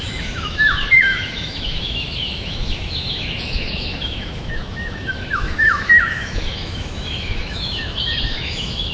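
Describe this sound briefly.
Songbirds singing and chirping together.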